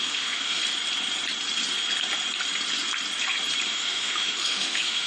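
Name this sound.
kitchen tap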